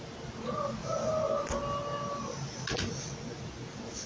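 Computer keyboard keys clicking faintly at the boot menu: a single click about halfway through, then a quick double click near the end, which is the loudest sound. A faint held tone sounds in the background in the middle.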